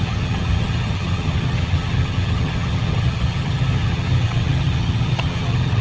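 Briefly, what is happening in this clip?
CASA NC-212-200 Aviocar's twin Garrett TPE331 turboprops droning steadily, heard inside the cockpit.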